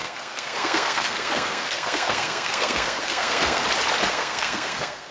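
Water lapping and gently splashing, a steady watery wash with small irregular gurgles. It swells in over the first second and fades out near the end.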